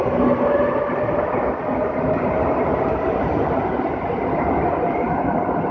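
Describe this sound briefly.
Madrid Metro 5000-series train pulling out of the station: a steady rumble of wheels on rail with a motor whine that slowly rises in pitch as it gathers speed, echoing in the underground station.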